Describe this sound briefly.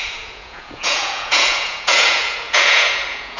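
A series of about seven sharp knocks at uneven intervals, each ringing out briefly before the next.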